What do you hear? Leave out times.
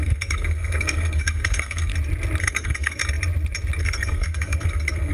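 Steady loud rumble of wind on the microphone together with a dryland dog rig rolling and rattling over a dirt track at about 26 km/h.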